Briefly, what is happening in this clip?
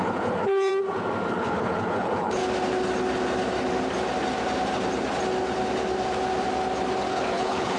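Diesel locomotive running under way, heard from on board.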